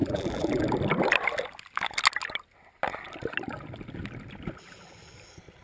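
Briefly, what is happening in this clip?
Muffled underwater noise picked up through a camera housing: water rumbling against the housing.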